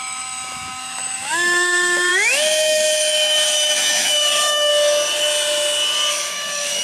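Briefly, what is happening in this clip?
Electric ducted fan of an Exceed F-4 Phantom RC jet whining as it is throttled up in steps while held for a hand launch.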